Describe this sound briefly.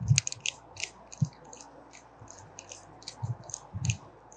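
Banding strap clamp being tightened with a hand screwdriver around a pipe: irregular small metallic clicks and scrapes as the screw is turned, with a few dull knocks.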